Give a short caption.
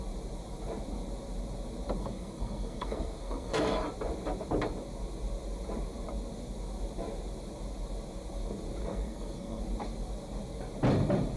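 Narrow-gauge steam locomotive standing at a water stop, hissing steadily, with a few knocks and clanks at intervals.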